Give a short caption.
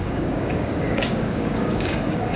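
A person chewing mouthfuls of soft rice eaten by hand: wet chewing and lip smacks, with scattered sharp mouth clicks.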